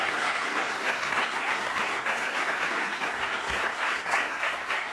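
Audience applauding: many hands clapping in a dense, steady patter that fades away at the end.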